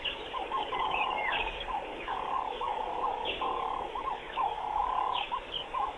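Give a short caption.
Bush wildlife calling.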